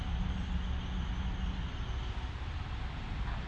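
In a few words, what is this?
boat engine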